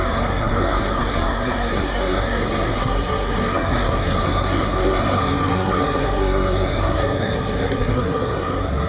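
Suzuki SJ 4x4's 1.5 turbodiesel engine running steadily at low revs as the vehicle crawls through deep muddy ruts.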